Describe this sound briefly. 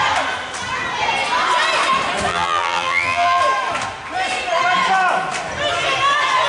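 Basketball game in a gymnasium: a ball bouncing on the hardwood court among players' and spectators' shouts and chatter, with a few short high-pitched squeaks.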